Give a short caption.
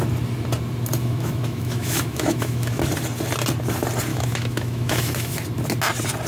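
Paper handling: an envelope and gift-wrapping paper rustling, crinkling and scraping under the hands as the envelope is worked loose, with many small clicks and crackles. A steady low hum runs underneath.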